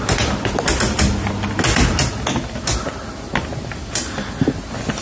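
Rotary function-selector knob on a stainless-steel oven being turned, clicking through its positions in a quick, irregular run of sharp clicks that thins out toward the end.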